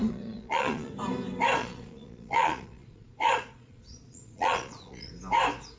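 A dog barking over and over, about one bark a second, in a steady series.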